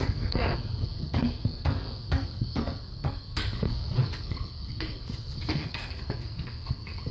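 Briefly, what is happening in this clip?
A Labrador puppy playing among toys hung in a PVC-pipe play cube: scattered knocks, taps and rattles as it bumps and tugs at them.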